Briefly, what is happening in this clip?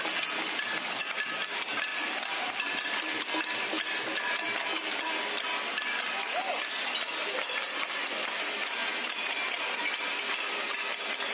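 Crowd of neighbours clapping and banging steel plates and utensils all together, a dense, continuous metallic clatter of many strikes with a few ringing tones in it.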